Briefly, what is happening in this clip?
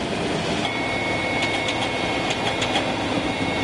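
Mi-8AMTSh helicopter turbines and rotors running at full power.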